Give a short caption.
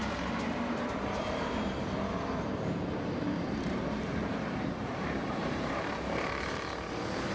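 A pack of dirt-track stock cars racing on the oval, their engines running loudly and without a break.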